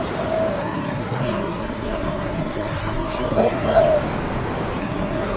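A dove cooing in two short phrases of two notes each, the second note of the first phrase sliding down. One phrase comes just after the start and one a little past the middle, over a steady rush of wind in trees.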